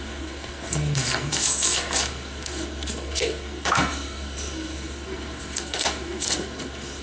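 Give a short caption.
Tarot cards being handled: a series of sharp card flicks and slaps as cards are pulled from the deck and laid down.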